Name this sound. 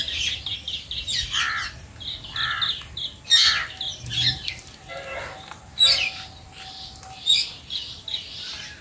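parrot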